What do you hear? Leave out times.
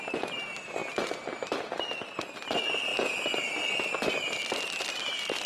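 Fireworks rockets howling.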